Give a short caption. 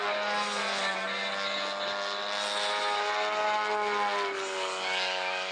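Radio-controlled aerobatic airplane's engine running in flight, its pitch slowly rising and falling as the plane manoeuvres, with a steady low hum underneath.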